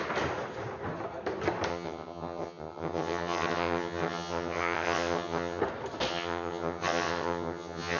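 Tecball foosball table in play: quick, irregular hard knocks and clacks of the ball striking the plastic men and table walls and of the rods being worked.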